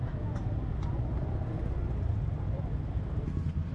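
Steady low rumble of busy street traffic, with faint voices of people nearby.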